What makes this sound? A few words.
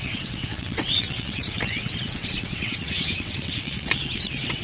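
birds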